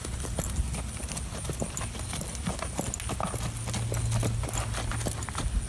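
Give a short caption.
Quarter Horse gelding walking on arena dirt.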